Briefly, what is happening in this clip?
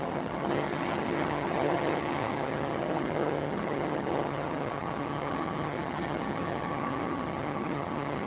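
Six-car electric train running, heard from inside the front car: a steady running rumble with the wheels clacking over rail joints now and then.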